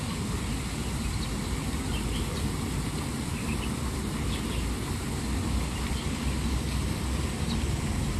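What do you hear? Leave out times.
Steady outdoor noise, a low rumble with an even hiss, with faint, scattered bird chirps.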